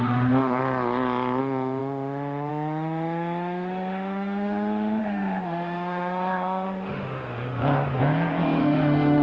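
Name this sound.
rally car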